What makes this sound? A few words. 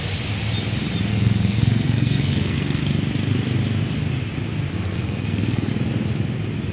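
street ambience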